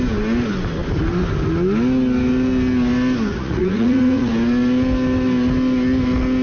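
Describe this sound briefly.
Older Polaris RMK snowmobile's two-stroke engine revving up and down while climbing through snow.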